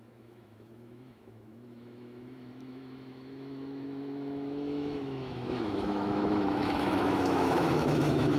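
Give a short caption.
2002 Ford Ranger rally truck passing at full throttle on a gravel road, its engine note dropping in pitch as it goes by over the noise of tyres on gravel.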